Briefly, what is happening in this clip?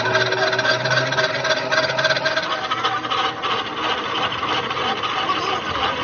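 A workshop machine running steadily, giving a mix of held tones with a rattle beneath.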